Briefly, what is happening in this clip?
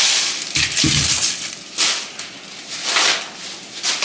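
Thin plastic grocery bags rustling and crinkling in irregular bursts as groceries are pulled out.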